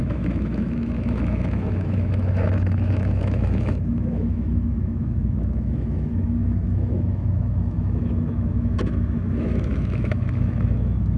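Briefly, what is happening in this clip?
A vehicle engine running steadily as a low drone, with spells of scraping as a plastic snow pusher shoves wet snow across pavement.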